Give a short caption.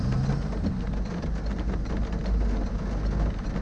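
Steady low rumble of a car heard from inside the cabin as it idles and creeps forward in traffic.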